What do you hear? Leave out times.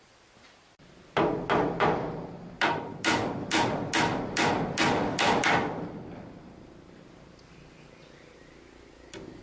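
Hammer driving nails into wooden boards.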